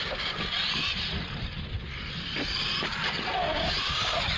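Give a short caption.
Brushed electric motor and drivetrain of a Traxxas 1/16 Slash 4x4 RC truck whining as it is driven on concrete, the pitch and loudness rising and falling as the truck speeds up and slows.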